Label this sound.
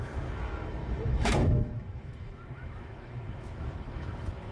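storage lid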